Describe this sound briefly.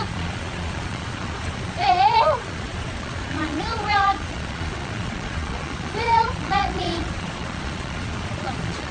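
Steady rushing of a rock waterfall spilling into a swimming pool.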